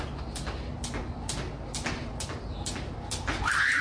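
A jump rope slapping a concrete floor in a steady rhythm, about two sharp slaps a second, as someone skips. A louder, rougher burst comes near the end as the jumping speeds up for a triple-under attempt.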